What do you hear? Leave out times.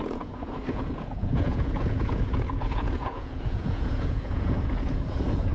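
Mountain bike descending a rough dirt and rock trail: tyres rumbling over the ground and the bike rattling and clattering over bumps, with wind buffeting the camera microphone.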